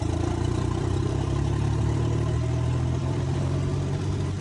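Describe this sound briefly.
John Deere farm tractor's diesel engine running steadily as the tractor drives along.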